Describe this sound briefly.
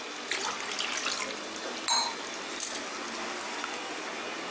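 Water poured in several splashy pours from a steel tumbler into a cooking pot.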